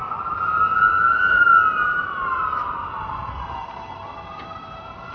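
Emergency vehicle siren wailing in slow rising and falling sweeps. It is loudest about one and a half seconds in, then eases off.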